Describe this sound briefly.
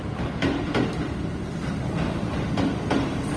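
Keio electric commuter train arriving alongside the platform, its wheels clacking over rail joints with a thin wheel squeal.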